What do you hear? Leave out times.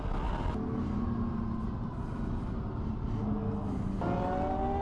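Motorcycle engines running under hard throttle during a wheelie, with heavy wind rush.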